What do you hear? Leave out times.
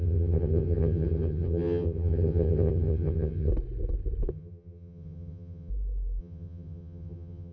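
Holden Commodore SS V Ute's 6.2-litre LS3 V8, heard close at its twin exhaust tips. It gives a few sharp throttle blips, settles to a low rumble.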